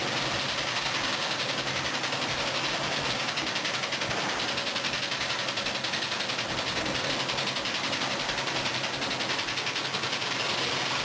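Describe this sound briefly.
Rotary monoblock filling machine for lubricant-oil jugs running: a loud, steady, even mechanical noise with a fine fast rattle in it.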